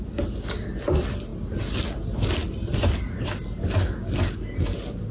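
Metal spoon scraping raw mackerel flesh off the skin on a plastic cutting board: a run of short, irregular, faint scraping strokes, with one sharper knock about a second in.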